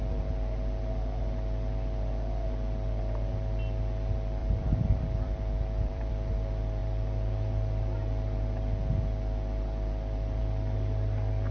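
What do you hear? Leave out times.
Diesel locomotive engine running as it approaches.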